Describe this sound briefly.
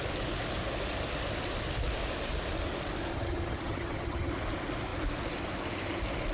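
Wind buffeting a phone's microphone: a steady rushing noise with gusts of low rumble.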